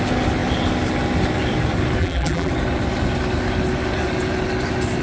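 Steady hum of an idling engine over a low, constant rumble of outdoor traffic noise.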